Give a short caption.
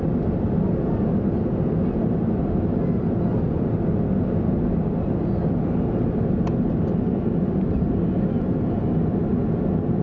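Cabin noise of a Boeing 737-500 taxiing, heard from a seat over the wing: its CFM56-3 turbofan engines running at low thrust give a steady, deep hum with the rumble of the wheels.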